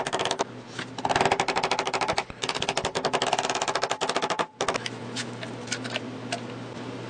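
Rubber mallet tapping rapidly on plywood, driving glued box joints together. About four and a half seconds in, the taps give way to a few sparser clicks as one-handed bar clamps are squeezed onto the box.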